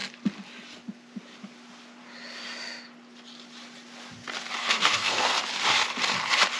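A few light clicks of the metal lock case being handled, then from about halfway a rapid scratchy rubbing as a paper towel wipes out the dirty safe-lock case.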